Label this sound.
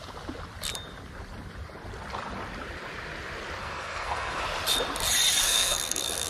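waves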